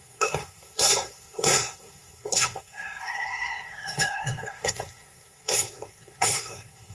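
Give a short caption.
Metal spatula scraping and knocking against a nonstick wok at an uneven pace as diced pork, carrots and potatoes are stirred.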